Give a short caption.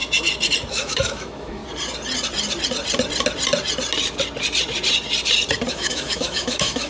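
Wire whisk beating corn dog batter in a large mixing bowl: a fast, continuous run of clicking and scraping against the bowl.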